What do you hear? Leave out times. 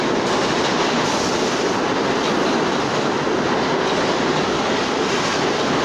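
New York City subway train running alongside the platform, its wheels rumbling on the rails with a clacking over the rail joints.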